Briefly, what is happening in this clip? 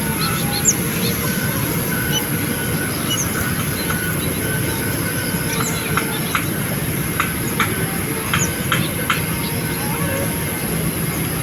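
Birds chirping in short, scattered calls over a steady low rumble.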